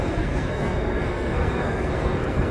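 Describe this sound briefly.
Steady low rumble of a large airport terminal hall's background noise, with a faint steady high whine over it.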